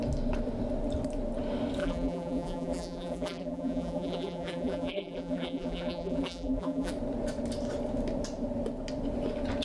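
Close-miked wet eating sounds of a buttery seafood boil being eaten by hand: squishing, smacking and sucking, with frequent sharp little clicks. A steady low hum runs underneath.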